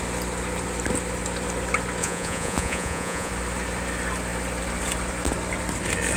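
Steady low hum and faint bubbling of water from a running aquarium, broken by three sharp clicks about one, three and five and a half seconds in.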